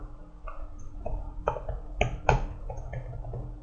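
Computer keyboard typing: about ten short, irregularly spaced keystrokes as a password is typed in.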